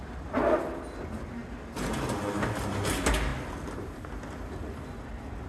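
Moving escalator running with a steady low rumble in a station hall. There is a short voice-like sound about half a second in, and a louder stretch of mixed noise with a thump around two to three seconds in.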